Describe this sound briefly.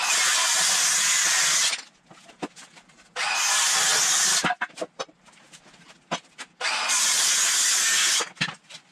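Power drill driving construction screws into pine lumber: three loud steady runs.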